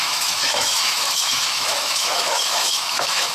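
Rice with chopped peppers, onion and mushroom sizzling in a pot as a wooden spoon stirs them, with scrapes and light knocks of the spoon against the pot; the sharpest knock comes near the end.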